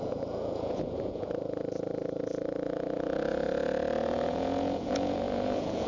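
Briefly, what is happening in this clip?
Dirt bike engine running while riding, its pitch rising and falling as the throttle opens and eases off, over a rough rushing noise.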